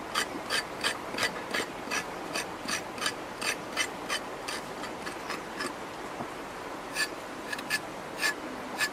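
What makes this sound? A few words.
cleaver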